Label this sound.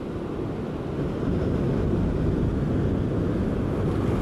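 ocean waves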